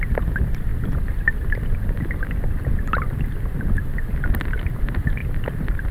Joneliškės, Lithuania, river Viesa underwater
hydrophone in a stream of river Viesa
Utenos apskritis, Lietuva, May 2020